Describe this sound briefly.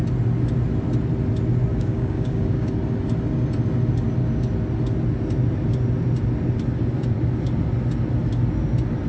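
Liebherr 1090-4 mobile crane driving at road speed, heard inside its cab: a steady diesel engine drone under road noise.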